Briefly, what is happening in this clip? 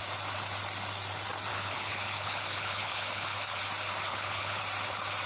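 Food sizzling as it is stir-fried in a wok with a wooden spoon, with a few light taps of the spoon, over a steady low hum.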